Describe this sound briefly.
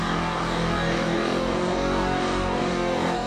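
Polaris RZR 900 side-by-side's parallel-twin engine revving hard while the vehicle slides on snow, its pitch rising and falling over and over as the throttle is worked.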